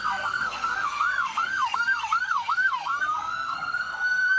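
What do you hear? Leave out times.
Emergency vehicle sirens.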